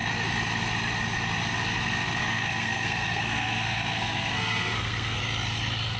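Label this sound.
tractor engine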